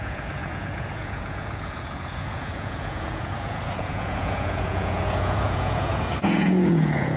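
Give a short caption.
Heavy diesel trucks passing on a gravel road.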